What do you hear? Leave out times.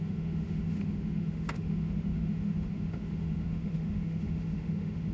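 Steady low drone inside a Boeing 737-900's cabin while it taxis, its CFM56-7B engines at idle together with the hum of the cabin air, with a few faint clicks.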